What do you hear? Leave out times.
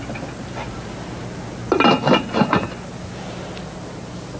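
Light clinks and taps of a serving dish and utensils as tomato roses are arranged on a platter of rice, in three brief clusters.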